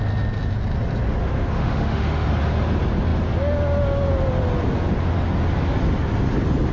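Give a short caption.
A road vehicle running steadily on the move, with a constant low rumble and wind noise on the microphone.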